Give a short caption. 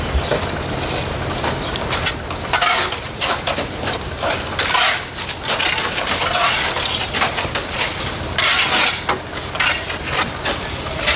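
Snow shovel digging and scraping through packed snow: a run of irregular crunching strokes over a steady low hum.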